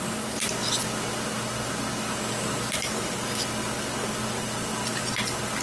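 A few sharp little clicks and taps of a plastic liquid-eyeshadow tube and its applicator wand being handled: the wand pulled from the tube, dabbed onto a plastic tray and slid back in. A faint steady hum lies underneath.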